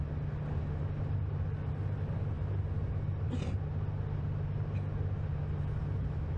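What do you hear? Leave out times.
Regional passenger train running steadily, a continuous low rumble and drone with a haze of rolling noise.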